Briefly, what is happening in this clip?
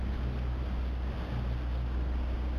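Johnson 40 outboard motor on a small dory running steadily, with water sloshing around the hull and wind noise on the microphone.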